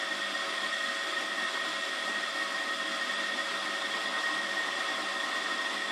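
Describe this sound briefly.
Pillar drill's motor running at a constant speed with a steady whine, its small bit turning against a piece of iron clamped in a vise.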